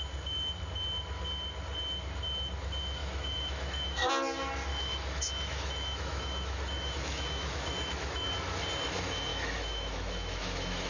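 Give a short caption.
Qube diesel locomotive hauling loaded hopper wagons as it approaches, its engine's deep rumble growing steadily louder. A rapidly pulsing high-pitched beep sounds throughout.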